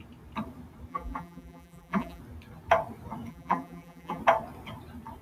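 A clock ticking faintly, a tick roughly every three-quarters of a second.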